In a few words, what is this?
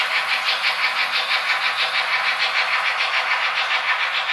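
steam locomotive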